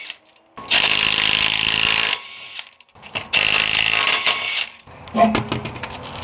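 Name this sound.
impact wrench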